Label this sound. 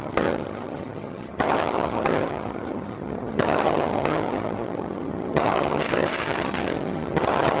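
firework cake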